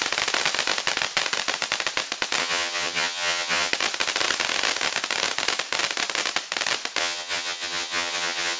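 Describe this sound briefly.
Broad Fireworks BDFT036 ground fountain firework spraying sparks with a steady hiss and dense rapid crackling.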